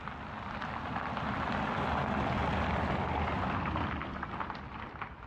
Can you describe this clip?
Sound effects > Vehicles
electric vehicle driving by
ev, electricvehicle, driving